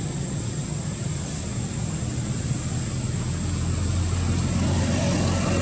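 An engine running steadily, a low rumble that grows louder about three and a half seconds in.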